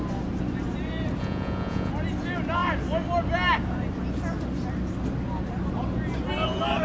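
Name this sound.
shouting voices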